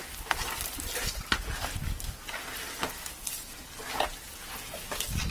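Hands squeezing and working crumbly cheese-biscuit dough of sour starch, cheese and egg in an aluminium bowl: irregular squishing, rustling and scraping, with a dull thump at the start and another about five seconds in.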